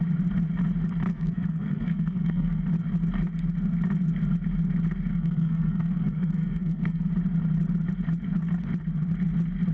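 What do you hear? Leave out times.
Runners of a Super DN iceboat rumbling over clear lake ice under sail, carried through the wooden hull as a loud, steady low drone, with a few faint clicks.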